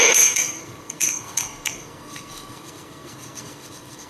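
A small glass jar of salt being handled and opened: a brief rubbing scrape, then three light clicks over the next second and a half.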